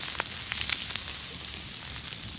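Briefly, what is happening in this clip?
Wood campfire crackling, with sharp irregular pops over a steady hiss.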